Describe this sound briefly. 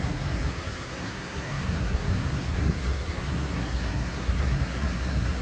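Hurricane wind and heavy rain: a steady rushing noise over a gusting low rumble.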